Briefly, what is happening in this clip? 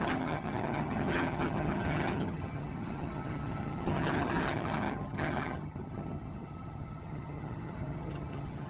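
Terex RH30F hydraulic mining excavator running steadily while its Xcentric XR80 vibrating ripper works into rock.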